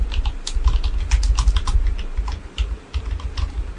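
Typing on a computer keyboard: an uneven run of quick key clicks over low keystroke thuds, with a short lull near the end, as a text prompt is entered.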